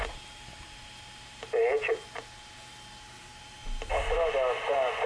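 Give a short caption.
Recorded air traffic control radio transmissions: thin, narrow-band voices in two short calls.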